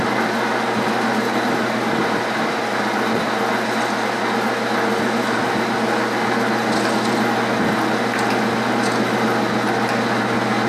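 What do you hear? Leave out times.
Metal lathe running steadily at speed with a steady low hum while a parting tool cuts off a bronze eccentric from bar stock.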